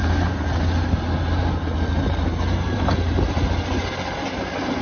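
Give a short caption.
Komatsu D85EX bulldozer's diesel engine running hard, a heavy low drone with a faint high whine that rises and falls.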